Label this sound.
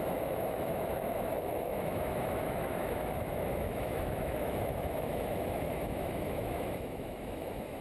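wind noise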